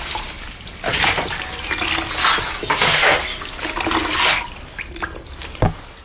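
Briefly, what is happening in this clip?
Water splashing and sloshing inside a plastic water tank as it is scrubbed and rinsed with water from a bucket, in a string of irregular splashes.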